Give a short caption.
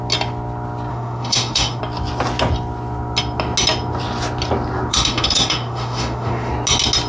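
A 5/8 open-end wrench tightening a nut down on a lock washer, with irregular light metallic clicks and clinks as the wrench is worked and repositioned on the nut.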